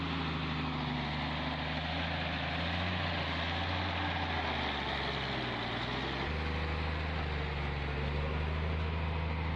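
Shaktiman 4x4 truck's diesel engine running steadily while pulling a full load of logs up a rough track. The engine note drops for about a second just past the middle, then picks back up.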